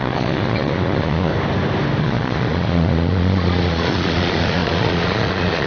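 Steady city traffic noise, with a vehicle engine running close by and a low hum that shifts in pitch.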